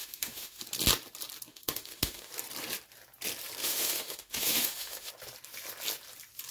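Packaging of a diamond painting kit crinkling and rustling irregularly as it is opened and handled, with a couple of sharp taps among the rustles.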